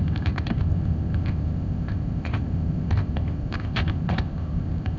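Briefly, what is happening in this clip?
Typing on a computer keyboard.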